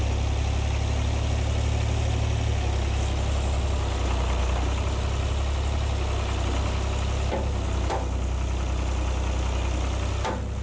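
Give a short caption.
An engine running steadily without revving.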